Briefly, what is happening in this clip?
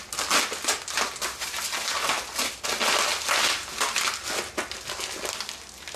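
Plastic bubble wrap crinkling and rustling as it is handled and pulled about, irregular and continuous, with a few sharper, louder crackles.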